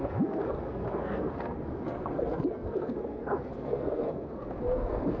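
Pool water churning and gurgling right against the camera's microphone at the water's surface, with many short bubbling blips.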